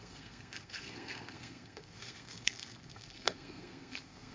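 Paper stickers being peeled from their backing sheet and pressed onto a paper planner page: soft paper rustling with scattered small clicks and two sharper ticks in the second half.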